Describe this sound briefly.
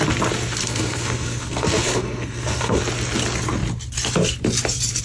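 Hands crushing and crumbling wedge-shaped blocks of powdery gym chalk: dense dry crunching and crackling with sharp snaps, stopping briefly several times.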